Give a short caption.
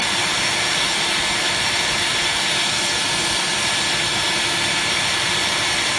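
Electric blower forcing air up through a bottom-blast charcoal forge fire: a steady rushing roar with a thin high whine. It runs at a single fixed speed that the maker finds too strong, so it burns through the charcoal quickly.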